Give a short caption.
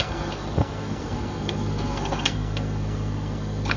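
A mini digger's engine running steadily, with three spells of loud crunching and cracking as the hydraulic pulveriser's jaws crush concrete.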